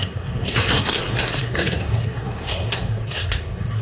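Plastic zip-top bag crinkling and rustling in short, irregular bursts as handfuls of shredded cheese are taken out and sprinkled.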